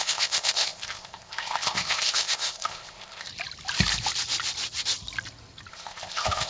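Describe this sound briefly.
Raw rice being washed by hand in a metal pot of water: grains scooped and rubbed.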